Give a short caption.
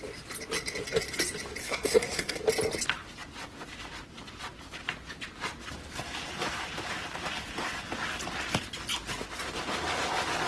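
Glass jars being washed by hand in a stainless steel sink.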